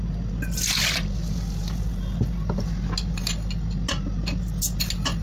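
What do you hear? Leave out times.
Scattered clinks and light knocks of a glass measuring jug and a stainless steel stand-mixer bowl.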